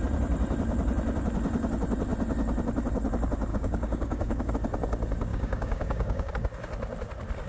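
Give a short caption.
Vintage Bell UH-1 "Huey" helicopter flying low and slow close by, its two-bladed main rotor beating rapidly and evenly, with a thin steady high whine above the beat.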